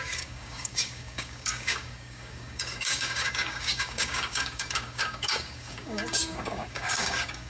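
Quarter-inch steel rods being slid and handled in a steel bending jig. Scattered light metal clicks and scrapes come as the rods knock against each other and the bender's frame while they are lined up against the bending dog.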